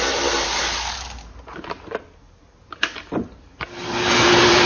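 Compressed-air blow gun hissing in two long blasts while the lawn tractor's engine is blown clean, the second blast louder and with a steady whistle in it. A few clicks and knocks come between the blasts.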